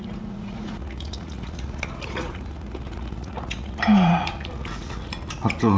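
A wooden spoon scooping stew from a ceramic bowl: light clinks and taps, with two louder short spoon-on-bowl sounds about halfway and near the end.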